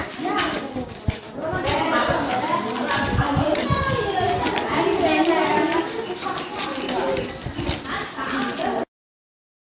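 Young girls' voices talking and chattering, not clearly worded, with scattered clicks; the sound cuts off abruptly about eight and a half seconds in.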